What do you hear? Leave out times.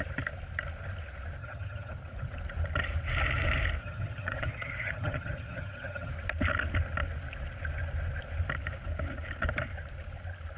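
Water splashing and slapping against the hull of a small plywood sailboat under sail, with a steady low rumble of wind on the microphone and scattered sharp knocks and splashes.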